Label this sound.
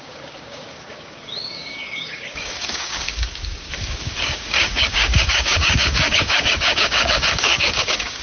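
saw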